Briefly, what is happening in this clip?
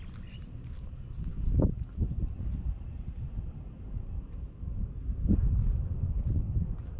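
Footsteps on pavement and handling knocks from a walking camera: irregular low thumps, a few louder ones, over a steady low rumble.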